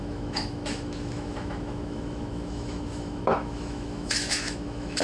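Small metal pliers and other tools handled on a worktable: a few faint clicks, then a sharp clack about three and a half seconds in as the pliers are set down, followed by several more handling knocks near the end. A faint steady hum runs underneath.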